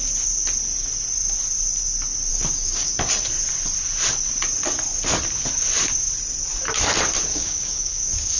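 A steady high insect trill, like crickets, runs throughout. Over it come scattered short knocks and rustles of a sneaker being handled and set down on a concrete floor, loudest in a cluster about seven seconds in.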